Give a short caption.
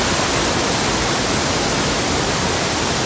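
A stream rushing over rocks.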